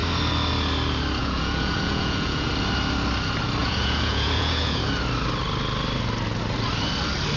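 Bajaj Pulsar NS motorcycle's single-cylinder engine running at low speed over a rocky track. Its pitch rises and falls slowly as the throttle is worked.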